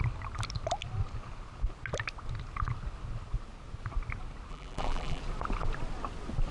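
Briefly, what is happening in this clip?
Sea water sloshing and splashing around a GoPro in its waterproof housing at the surface: a low rumble with scattered sharp splashes and knocks.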